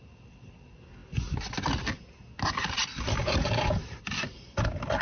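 A hand rummaging through a wooden box of metal costume jewelry, brooches scraping and clinking against one another and the wood. It comes in three stretches, starting about a second in.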